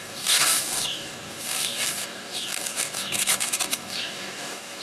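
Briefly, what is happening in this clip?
Steel mason's trowel and pointing tool scraping and clinking: mortar being pressed into a brick joint and scraped off the blades, as a string of short scrapes and clicks.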